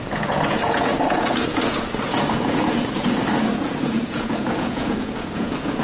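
Small wheeled trolley rattling over a hard platform floor, with the pusher's footsteps. Loudest as it passes close, then fading as it moves away.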